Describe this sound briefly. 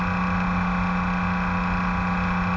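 BMW K1600 GTL's inline-six engine running at a steady highway cruise, its pitch holding constant, over a rough low rumble of wind and road noise.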